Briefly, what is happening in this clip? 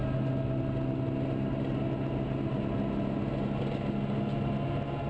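A supercharged Toyota 4A-GZE 1.6-litre four-cylinder in a race Corolla, heard from inside the cabin, running hard at steady high revs.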